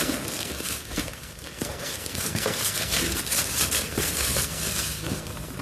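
Thin plastic carrier bags rustling and crinkling while small cardboard boxes are handled and slipped into them, a run of short, irregular crackles.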